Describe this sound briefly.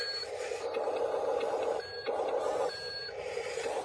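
RC wheel loader's reversing beeper sounding three short, evenly pitched beeps over the steady whine of its drive motor as it backs away.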